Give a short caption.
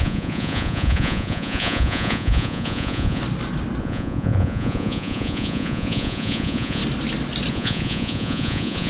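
Kitchen tap running into a stainless steel sink while potatoes are washed by hand under it.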